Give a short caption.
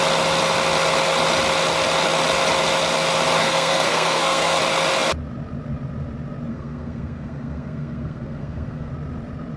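Angle grinder running steadily with a flat disc spinning, loud with a steady whine.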